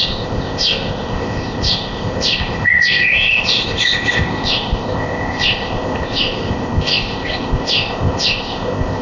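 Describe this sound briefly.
House sparrows chirping: a steady run of short repeated chirps.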